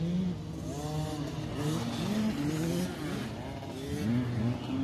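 Several small children's dirt bikes revving as they ride off together, their engine notes overlapping and rising and falling in pitch as each rider opens and closes the throttle and changes gear.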